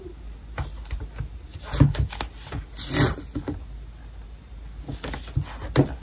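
Washi tape being laid along a paper notebook page and pressed down by fingers: soft taps and paper rustles, with a brief rasp from the tape about three seconds in.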